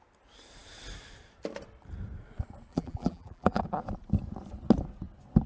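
A short hiss, then a run of about a dozen irregular sharp knocks and clicks with low thuds between them, loud and close.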